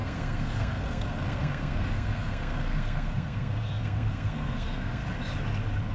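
A sportfishing boat's engine running steadily with a low drone, under a constant hiss of wind and water.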